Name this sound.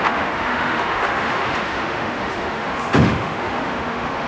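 thump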